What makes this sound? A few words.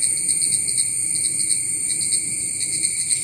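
insects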